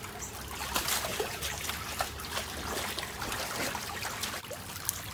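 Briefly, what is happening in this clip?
Shallow floodwater trickling and running, with a few louder splashes as a dog wades through it.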